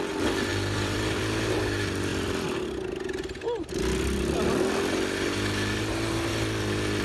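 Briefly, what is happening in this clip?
ATV engine running under way, its pitch rising and falling as the throttle opens and eases, with wind rushing over the microphone.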